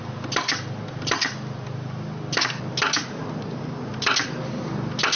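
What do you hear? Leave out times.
Spring clamps snapping shut one after another onto the edge of a wooden wall frame.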